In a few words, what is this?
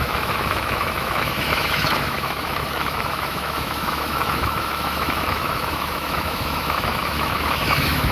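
vehicle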